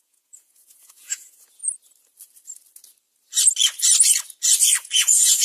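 Myna nestlings give a few faint high chirps, then about three seconds in break into loud, harsh, hissy begging calls repeated several times a second as the parent myna arrives at the nest with food.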